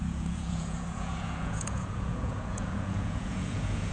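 A steady low engine hum with a noisy, traffic-like wash over it, and a couple of light clicks about two seconds in and near the end.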